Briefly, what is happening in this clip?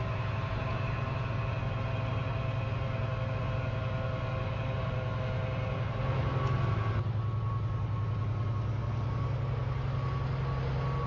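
Fendt 1050 Vario tractor's six-cylinder diesel engine working steadily under load while it pulls a Kuhn rotary tiller through green rye.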